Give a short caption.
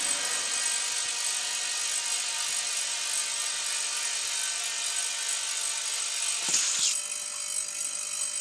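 Compressed air rushing steadily through a coiled air hose into an exercise ball from a homemade compressor built on an old refrigerator compressor.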